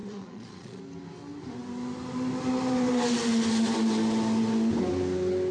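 Ferrari Challenge race car passing at speed on the straight: its engine note swells, peaks with a rush of noise as it goes by, and drops in pitch about five seconds in as it pulls away. Other race cars' engines run in the distance.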